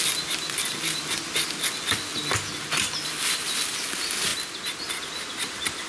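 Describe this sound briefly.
Hatchet knocking along a thin birch pole to trim off twigs and knots for a tool handle.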